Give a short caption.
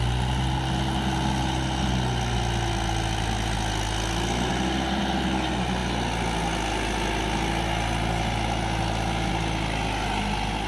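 Swaraj 843 XM tractor's diesel engine working under load as it hauls a fully loaded trolley through deep mud.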